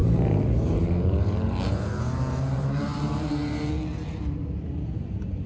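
Passing cars' engines accelerating past, one engine note climbing in pitch as it pulls away, then dying down about four and a half seconds in.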